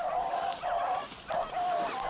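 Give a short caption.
A pack of rabbit hounds baying as they run a rabbit: rapid, overlapping yelps and bawls from several dogs with hardly a break, the sound of the pack on a hot trail of the cottontail.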